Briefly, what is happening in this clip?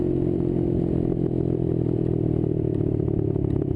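Kawasaki KLX110 mini dirt bike's small four-stroke single-cylinder engine running under load.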